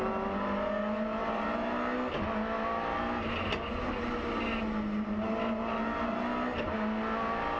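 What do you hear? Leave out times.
BMW M3 E30 Group A rally car's four-cylinder engine heard from inside the cabin, revving hard and falling away over and over as the car accelerates, shifts gear and slows for corners.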